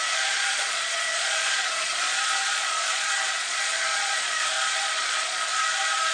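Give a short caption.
Suction fan of a remote-control wall-climbing toy tank running with a steady whine and hiss while the tank clings to the ceiling.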